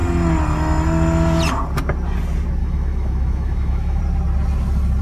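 Electric power-window motor whining steadily as it drives the door glass, stopping about one and a half seconds in with a short clunk as the glass reaches its stop. Under it, the car's fuel-injected engine idles with a low steady hum.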